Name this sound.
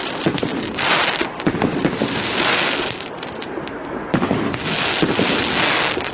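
fireworks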